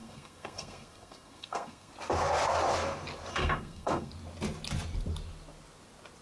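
A table being cleared: a ceramic plate and chopsticks knocking and clinking against a tabletop, with a longer scrape about two seconds in and two sharp knocks just after it.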